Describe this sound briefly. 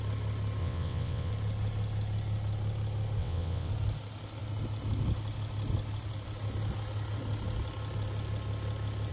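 2011 VW Touareg diesel engine idling after a troublesome start.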